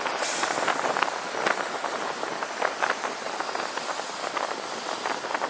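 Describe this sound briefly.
Car driving.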